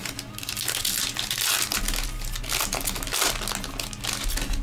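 A black foil 2022 Topps Inception baseball card pack being torn open and crinkled by hand, a string of irregular crackles that are loudest twice, just under two seconds in and again about three and a half seconds in.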